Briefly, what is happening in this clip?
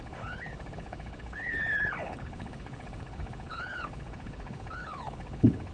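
Newborn kitten mewing.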